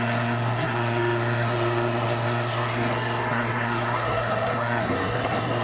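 A steady low hum with a thin, steady higher tone above it, holding at an even level.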